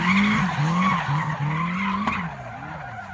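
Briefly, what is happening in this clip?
Turbocharged Chevrolet Chevette drifting, its engine revving up and down over and over as the throttle is worked.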